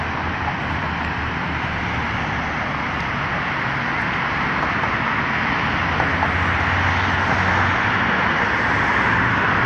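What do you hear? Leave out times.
Steady road traffic.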